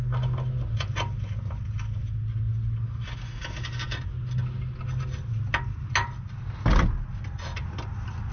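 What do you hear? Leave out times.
Metal hand tools and suspension parts clinking, clicking and scraping as a mechanic works by hand on a car's front suspension and CV axle.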